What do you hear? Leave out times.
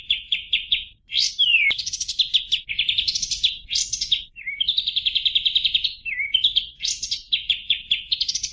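Bird-lure recording of kapas tembak birds calling.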